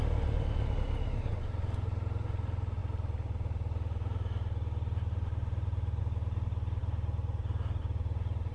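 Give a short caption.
Honda VFR1200X Crosstourer's V4 engine running on the move, its pitch rising several times as it pulls through the gears.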